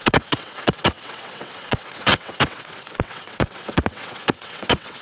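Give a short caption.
Fireworks and firecrackers going off at street level: a rapid, irregular string of sharp bangs.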